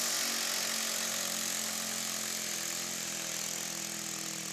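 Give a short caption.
Modified garden pulling tractor's engine running loud at high revs under heavy load as it pulls a weight-transfer sled.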